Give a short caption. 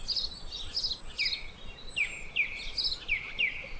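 Birds chirping and singing: quick series of short, falling chirps and trills, overlapping and repeating, over a steady faint hiss.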